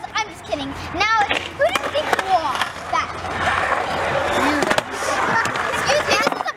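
Children's voices talking over one another, over the rolling rumble of skateboard wheels on concrete. The rumble stops about six and a half seconds in.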